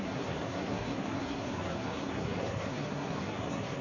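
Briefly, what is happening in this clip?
Steady rush of a waterfall and river in heavy flood, water pouring over the falls and surging across a submerged walkway in an even, unbroken noise.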